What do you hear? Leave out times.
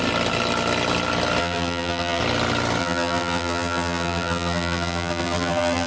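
Tractor diesel engine running steadily and loudly under heavy load.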